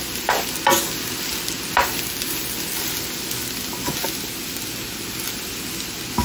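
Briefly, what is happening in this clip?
Fried rice sizzling in a pan while a wooden spoon stirs it.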